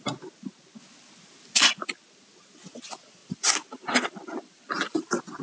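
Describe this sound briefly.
Pages of a spiral-bound sketchbook being turned and handled.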